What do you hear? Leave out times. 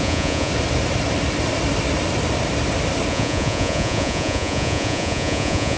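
Steady roar of falling water from Athirappilly Falls, a large multi-stream waterfall.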